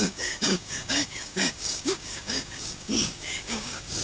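A performer's voice sobbing in short, breathy gasps, about two a second, growing fainter toward the end.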